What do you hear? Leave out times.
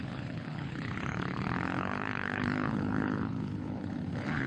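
Dirt bike engine revving on a motocross track, its pitch climbing and falling again and again as the rider accelerates and backs off.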